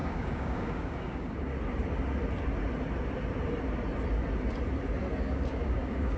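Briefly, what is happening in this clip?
Steady cabin noise inside an Airbus A320 in flight: the even drone of the engines and the airflow, heaviest in the low end.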